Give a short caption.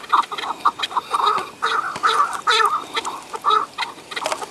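Chukar partridges calling: runs of rapid, repeated clucking notes throughout.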